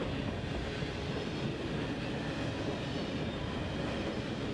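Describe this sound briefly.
Covered hopper cars of a freight train rolling past: a steady rumble of steel wheels on rail with clacking over the rail joints and a faint high wheel squeal.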